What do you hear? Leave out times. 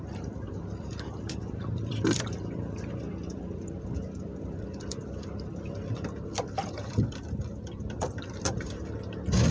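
Knocks, clicks and rustles of hands handling a fishing line and hook close to the microphone, over a steady low hum.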